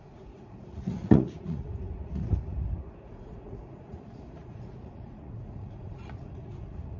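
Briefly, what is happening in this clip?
Cloth rag rubbing over a painted wooden cabinet door in short runs of quick strokes. A few sharp knocks come as the door is handled.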